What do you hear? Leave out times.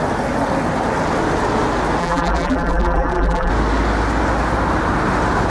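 Steady road traffic noise.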